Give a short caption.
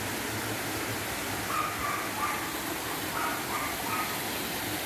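Mountain stream and waterfall rushing steadily over rocks.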